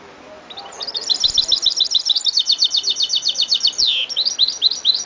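Caged goldfinch–canary mule (hybrid finch) singing one phrase of fast, high trilled notes for about five seconds, starting about half a second in, with a quick downward sweeping note past the middle and a few slower notes at the end.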